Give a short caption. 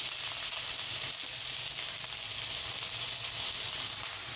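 Chopped onions dropped into hot oil in a kadai, sizzling loudly from the moment they hit the oil and hissing steadily as they begin to fry.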